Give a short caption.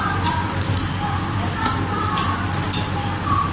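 Hands patting and pressing sticky chicken mince into a flat chapli kabab patty between the palms, an irregular run of soft, wet slaps.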